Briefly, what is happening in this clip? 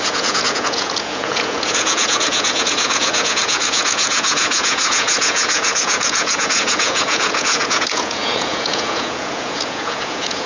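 Felt-tip marker scratching on paper in quick back-and-forth strokes as an area is coloured in. It comes in louder and quieter spells.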